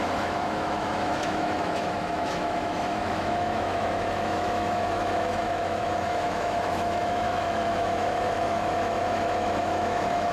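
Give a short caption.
Plasser & Theurer multiple tie tamper working on the track.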